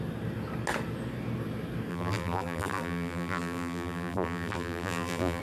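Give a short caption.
Handling noise from a phone camera being picked up and repositioned: a scattered series of short clicks and knocks over a steady low background hum.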